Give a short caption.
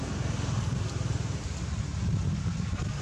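A steady low rumble with an even hiss over it, with no clear rhythm or pitch.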